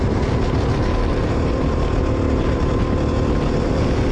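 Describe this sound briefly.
Go-kart engine running hard at racing speed, heard from the driver's seat.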